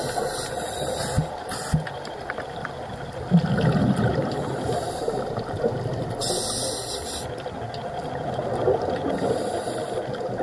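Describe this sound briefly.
Scuba diver breathing underwater through a regulator.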